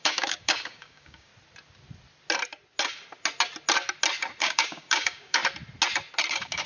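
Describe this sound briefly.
A deer call is blown.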